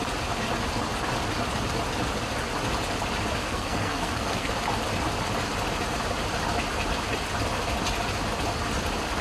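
Shallow stream trickling over stones: a steady, even wash of running water.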